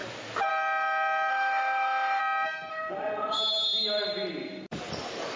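Basketball game buzzer sounding one steady, loud blast of about two seconds, then a shout with a high shrill tone over it.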